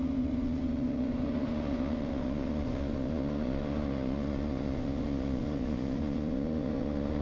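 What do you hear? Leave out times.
KTM Duke 200's single-cylinder engine at a steady cruise.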